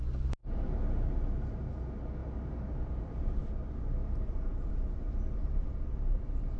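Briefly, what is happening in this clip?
An off-road vehicle's engine running with a steady low rumble.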